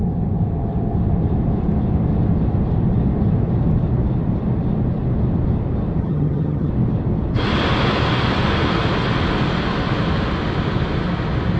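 A low, steady rumble. About seven and a half seconds in, a sudden hiss of water rushing from a bathtub's hot tap joins it, as the tap is turned on, and it runs steadily.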